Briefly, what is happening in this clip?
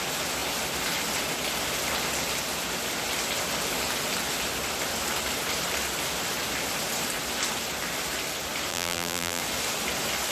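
Steady rain falling and pattering on the ground and roof, with runoff pouring from a roof edge and splashing onto the ground.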